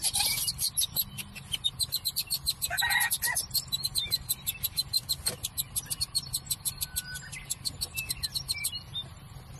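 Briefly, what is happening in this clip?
Hammer tapping small nails through split-bamboo slats into a bamboo frame.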